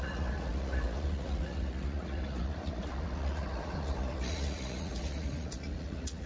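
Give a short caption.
A train rolling past with a steady low rumble of wheels on rail and thin, high wheel squeal in several tones.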